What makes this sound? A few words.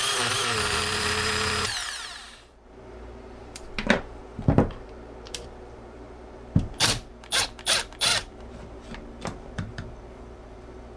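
angle grinder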